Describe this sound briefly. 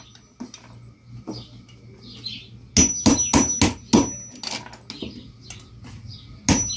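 Hammer tapping the back of a steel blade to chop cast round lead fishing sinkers off their casting runner, in several bursts of quick metallic strikes, some leaving a brief high ring.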